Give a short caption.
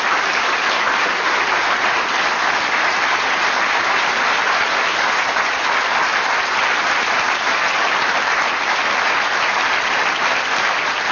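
Audience applauding: a few scattered claps.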